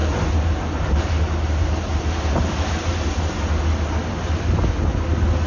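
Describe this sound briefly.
Strong wind buffeting the microphone over a rough, heavy sea, with waves breaking and rushing along a ship's hull. A deep, steady rumble runs underneath.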